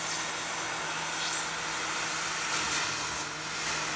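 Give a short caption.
Fiber laser cutting machine cutting 3 mm stainless steel sheet: a loud, steady hiss of the cutting head's gas jet over a steady machine hum.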